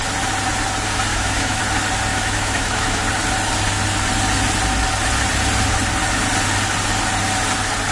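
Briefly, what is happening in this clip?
Homemade star roller running: a steady motor hum with a few constant tones under an even hiss as the black-powder-coated rice hulls tumble in the turning plastic tub.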